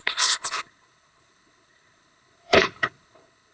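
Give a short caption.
Scattered light knocks and a brief swish.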